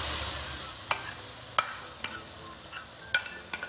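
Tomato puree hitting the hot fried masala in a kadhai: a sizzle that dies down within about a second. After that, a metal ladle clinks sharply about five times as it stirs and scrapes.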